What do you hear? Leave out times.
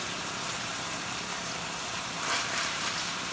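Steady background hum, with soft handling sounds as raw beef slices and onions are turned over by hand in a metal baking pan.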